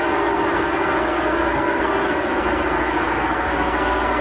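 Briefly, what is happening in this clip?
Pickup truck engine running steadily on a chassis dynamometer.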